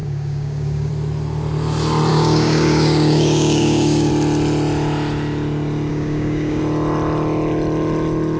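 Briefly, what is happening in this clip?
Classic rally cars' engines running as they drive past one after another.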